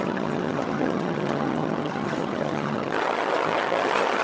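Shallow river water running over a stony bed: a steady, even rush of flowing water.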